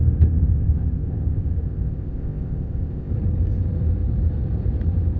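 Steady low rumble of a jet airliner cabin in flight, from the engines and rushing air, with a faint steady tone running through it.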